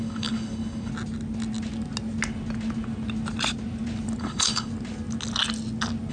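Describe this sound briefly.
Hands handling a water-filled glass snow globe while trying to fit a part back into its opening: scattered clicks, taps and crackly rubbing.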